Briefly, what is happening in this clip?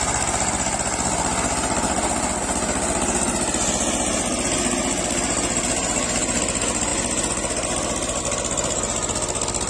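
An Escorts diesel tractor about fifty years old, its engine running steadily under load as it pulls a disc harrow through dry soil.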